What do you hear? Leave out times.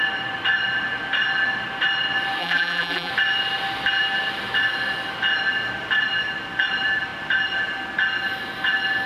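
Bell of an Amtrak ACS-64 electric locomotive ringing with steady, evenly spaced strokes as the train stands at the platform.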